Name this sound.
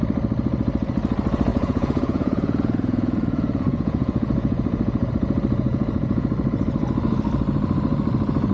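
motorcycle engine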